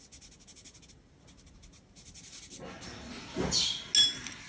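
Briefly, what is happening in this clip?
Soft pastel stick scratching across textured pastel paper in short strokes.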